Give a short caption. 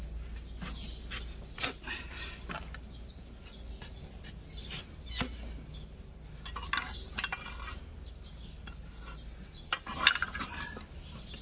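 Steel hoof-trimming blade shaving and scraping horn from a donkey's hoof: irregular short scrapes and clicks as the blade bites and slips.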